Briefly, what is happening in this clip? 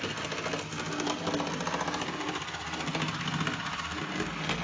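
N-scale model trains running, a steady fast clicking rattle of small electric locomotive motors and wheels on the track with a low hum beneath. The running is not quiet because the locomotives still need new wheels and motor adjustment, as the owner says.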